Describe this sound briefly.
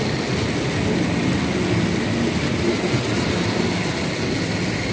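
Märklin H0 model train, a BR 74 steam locomotive pulling open freight wagons, running steadily: the whir of its small electric motor and the rumble of wheels on the track.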